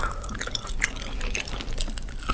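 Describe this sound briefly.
Close-miked chewing and biting on braised crayfish, with many sharp clicks and crunches as the shells are cracked and pulled apart by hand.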